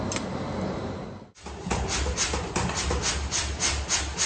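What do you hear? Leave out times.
A coal forge fire with its air blower running steadily.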